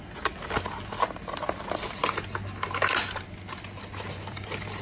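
A small cardboard box being handled and turned over in the hands: scattered light taps and scuffs of fingers on cardboard, over a low steady hum.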